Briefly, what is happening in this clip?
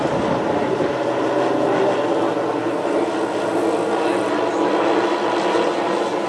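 The twelve 10 cc O.S. model engines of a 1:10 scale Dornier Do-X flying boat model running steadily together in flight.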